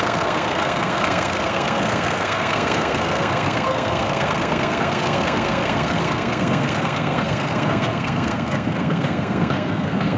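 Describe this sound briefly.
Diesel-hauled train running on the line: a loud, steady rumble with wheels clicking over rail joints.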